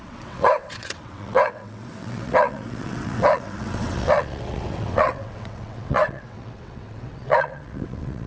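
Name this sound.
dog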